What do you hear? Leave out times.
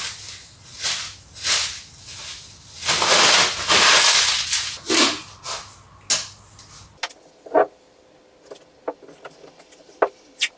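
Thin clear polyethylene film crinkling and rustling in repeated bursts as it is handled.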